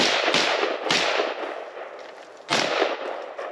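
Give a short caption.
Gunshots from a deer hunter firing at a buck: four shots in quick succession.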